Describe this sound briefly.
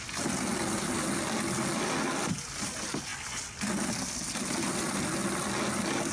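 Garden hose jet spraying into the water of a plastic kiddie pool, with a dog splashing as it bites at the stream.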